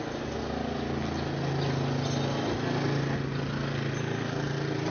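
A small petrol engine running steadily, a little louder around the middle.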